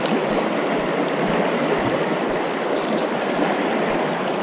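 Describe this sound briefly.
Shallow creek water running steadily, an even rush of flowing water.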